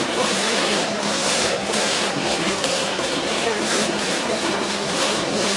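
Whiteboard eraser rubbing across a whiteboard, wiping off marker writing in steady back-and-forth strokes, about two a second.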